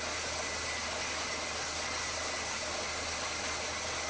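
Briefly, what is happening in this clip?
Borewell drilling rig running steadily: a loud engine drone under a wide mechanical hiss.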